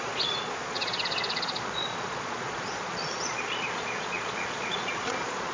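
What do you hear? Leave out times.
Honeybees buzzing steadily in a cloud around an open, heavily populated hive.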